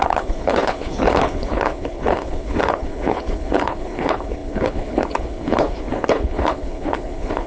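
Close-up crunching as a slate bar is bitten and chewed, a steady rhythm of about two crisp crunches a second.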